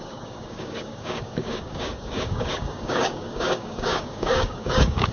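Short scratchy strokes, about two a second and louder in the second half, as fingers pick at a sticker stencil and peel it off sock fabric stretched over a photo frame.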